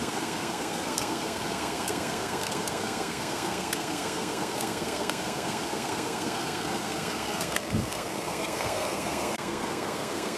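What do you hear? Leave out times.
Spillway outflow: water pouring steadily from a culvert pipe into a pool, a constant rushing.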